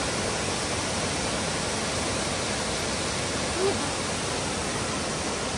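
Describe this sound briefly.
Waterfall cascading over rock ledges.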